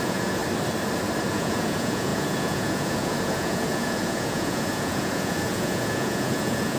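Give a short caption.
Tea-processing factory machinery running: a loud, steady mechanical drone of motors and machines, with a faint whine on top.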